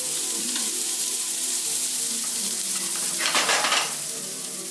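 Halibut fillets sizzling in olive oil in a nonstick frying pan over a gas flame, a steady hiss. A louder burst of sound rises briefly about three seconds in.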